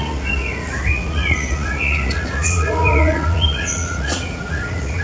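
Small birds chirping: a quick run of short falling chirps with a few higher whistles, over a steady low rumble.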